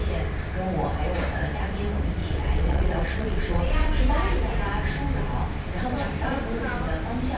South Station Road, Shanghai - In the convenience store inside
In the convenience store inside, Radio program sound, Voice prompts to enter the store when, Binaural recording, Zoom H6+ Soundman OKM II